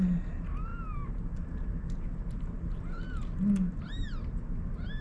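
Newborn kittens mewing: about four short, high-pitched cries that rise and fall, roughly one a second.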